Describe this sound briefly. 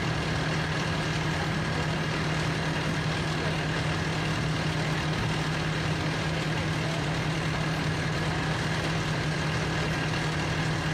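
Fire engine idling steadily with a low, even hum.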